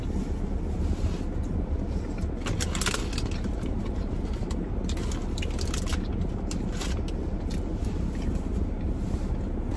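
Eating sounds: scattered crunches and crackly rustles in short bursts, over a steady low rumble.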